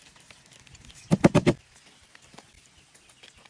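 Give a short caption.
A quick run of about five sharp knocks.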